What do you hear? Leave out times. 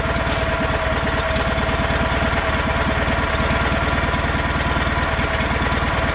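A John Deere 318's two-cylinder Onan engine running steadily.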